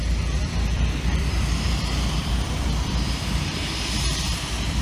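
A propeller floatplane's engine runs steadily, and the sound swells about four seconds in.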